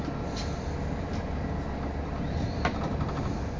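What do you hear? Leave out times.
Steady low rumble of vehicles.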